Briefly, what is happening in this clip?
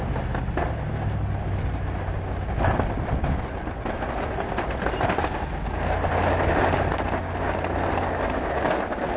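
Ford F-250 plow truck's engine running steadily as the truck drives through the snow, with a rushing noise of tyres and snow over it and a few light knocks.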